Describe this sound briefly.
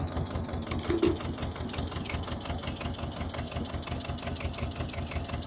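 A few light clicks.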